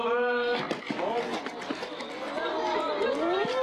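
A man's voice talking indistinctly: one held vocal sound at the start, then talk that rises and falls in pitch, with no clear words.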